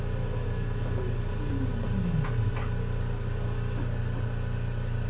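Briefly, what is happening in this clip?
Siemens Avenio tram heard from the driver's cab: a steady electric hum with several held tones.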